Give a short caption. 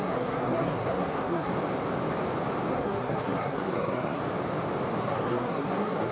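SOTO SOD-300 gas stove burners running at full flame: a steady, even rushing hiss.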